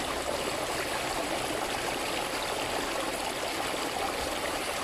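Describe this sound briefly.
A small brook running steadily over a little waterfall, making a constant rush and babble of water.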